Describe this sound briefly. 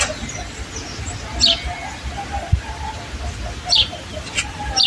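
Small birds chirping.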